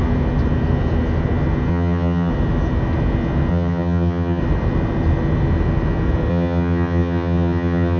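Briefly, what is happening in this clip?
Jet airliner cabin noise in flight, heard from a window seat: a steady rushing noise with an even engine hum and a few held tones, unchanging throughout.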